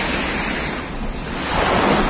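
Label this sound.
sea waves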